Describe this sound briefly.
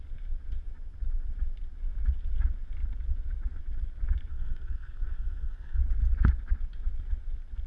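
Mountain bike ridden over rocky dirt singletrack, heard from a camera mounted on the bike: wind buffets the microphone and the tyres run on dirt, with sharp knocks and rattles as the bike hits rocks and roots.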